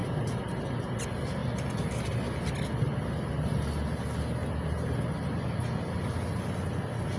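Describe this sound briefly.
LiAZ 6213.21 articulated bus's MAN D0836 six-cylinder diesel idling steadily while the bus stands in traffic, heard inside the passenger cabin. A few small rattles and clicks.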